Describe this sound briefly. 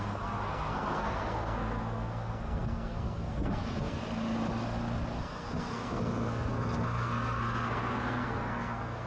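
Road traffic: cars passing by one after another, each swelling and fading, over a steady low engine hum.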